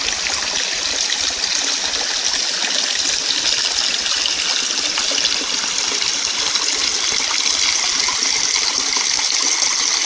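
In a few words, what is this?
stream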